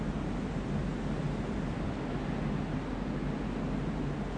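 Steady rushing noise of wind and sea heard aboard a moving ship, with a low hum underneath.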